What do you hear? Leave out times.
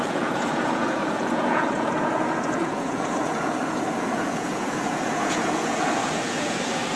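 A slow procession of police cruisers and SUVs passing close by one after another, a steady mix of engine and tyre noise.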